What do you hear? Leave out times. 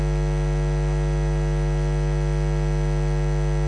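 Steady electrical mains hum: a low, unchanging buzz with a stack of higher overtones, and nothing else audible over it.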